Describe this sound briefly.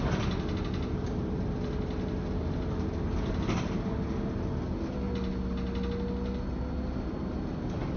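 RTS city bus running under way, heard from inside: a steady engine and drivetrain rumble with a whine that wavers a little in pitch, and a few sharp knocks and rattles now and then.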